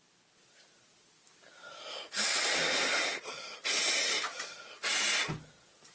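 Pug giving three loud, breathy snorts through its short nose, about a second apart.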